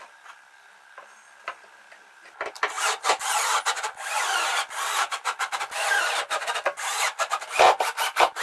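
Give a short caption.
Metal coat hooks clicking and knocking against a pine board as they are fitted.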